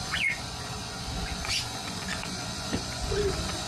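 A few short, high bird chirps over a steady hiss. The first and loudest comes about half a second in and slides down in pitch, another follows near two seconds, and there are a couple of faint ticks after.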